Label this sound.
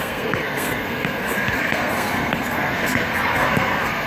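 basketball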